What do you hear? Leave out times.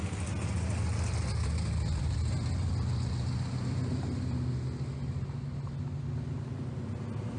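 Ford Mustangs driving by one after another, their exhausts rumbling.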